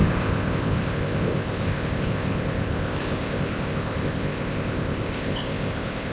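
Steady operating-theatre room noise: an even hiss with a low electrical hum, unbroken by any distinct event.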